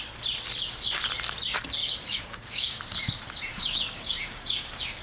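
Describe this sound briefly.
Small birds chirping, many quick high chirps overlapping almost without pause.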